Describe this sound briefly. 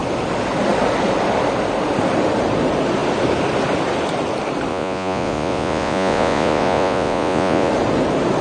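Ocean surf washing onto a beach.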